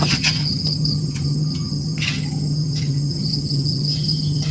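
Insects, crickets by their sound, chirring steadily in a high-pitched drone, over a steady low rumble, with a few faint taps.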